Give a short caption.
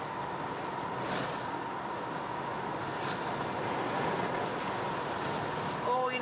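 Steady road and engine noise inside the cabin of a moving car, with a thin steady whine running through it.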